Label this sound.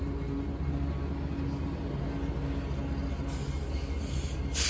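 train horn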